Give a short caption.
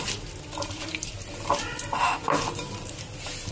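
Hand mixing raw potato strips with egg and flour on a ceramic plate: soft wet squishing broken by several sharp clinks against the plate.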